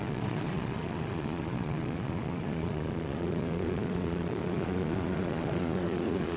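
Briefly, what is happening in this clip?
Steady road traffic noise from a busy main road alongside: a continuous wash of passing cars and motorbikes.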